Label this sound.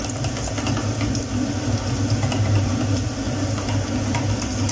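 deep frying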